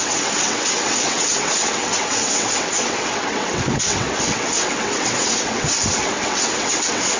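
Packaging rustling and crinkling in irregular short bursts as a boxed item is handled and opened, with one sharper click about three and a half seconds in.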